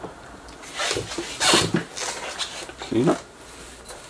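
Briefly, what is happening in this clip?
Excess flux residue being cleaned off the solder side of a freshly soldered circuit board.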